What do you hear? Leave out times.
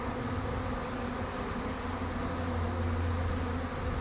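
Honey bee swarm buzzing: the steady drone of many bees flying around a hive entrance.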